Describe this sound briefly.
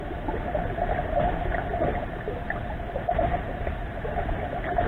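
Muffled underwater ambience of flowing river water, heard through a submerged camera, with a steady hum throughout and a few faint knocks.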